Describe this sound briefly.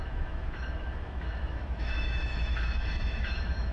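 Air horn of an approaching BNSF diesel freight locomotive sounding its grade-crossing signal.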